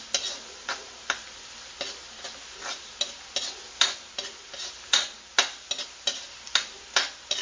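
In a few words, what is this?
stirring spoon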